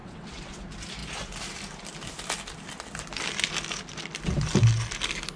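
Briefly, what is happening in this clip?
Crinkling and rustling of a small clear plastic bag of fittings being handled, in irregular bursts.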